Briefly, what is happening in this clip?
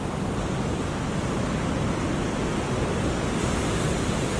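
Big ocean waves breaking, a steady rush of surf, with wind noise on the microphone.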